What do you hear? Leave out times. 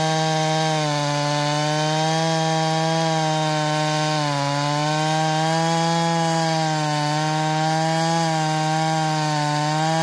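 Husqvarna 445 two-stroke chainsaw with a ripping chain. It drops from high revs to idle, is blipped a few times.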